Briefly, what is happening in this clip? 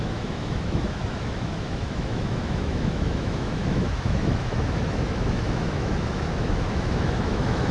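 Heavy ocean surf breaking over coastal rocks: a continuous, steady rush of churning whitewater.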